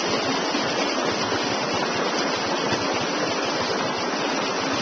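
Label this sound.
creek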